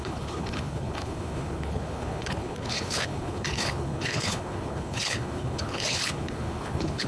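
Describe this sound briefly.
Gauging trowel scooping roofing mastic from a bucket and scraping it across an asphalt shingle to seal a nail head.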